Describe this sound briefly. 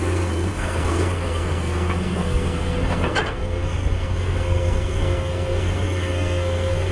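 Komatsu PC210 hydraulic excavator's diesel engine running steadily under working load, with scattered knocks and clunks of the bucket working rock and soil.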